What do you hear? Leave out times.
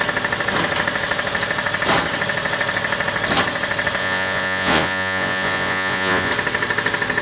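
Weinig moulder running under test, a steady loud hiss and whine from its spinning heads and feed.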